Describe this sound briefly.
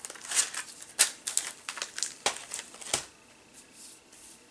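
Plastic candy packaging crinkling and crackling as a Peeps marshmallow candy is taken out.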